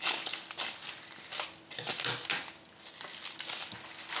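Plastic mailer bag and its foil insulation liner crinkling and rustling as they are handled and pulled apart, with one sharp click about halfway through.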